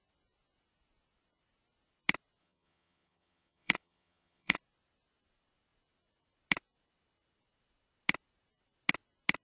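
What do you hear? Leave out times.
Nine sharp single computer mouse clicks at irregular intervals, some in quick pairs, with nothing heard between them.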